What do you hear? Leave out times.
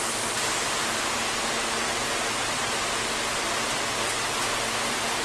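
Steady, even hiss with a faint low hum inside a New York City subway car standing at a station platform with its doors open.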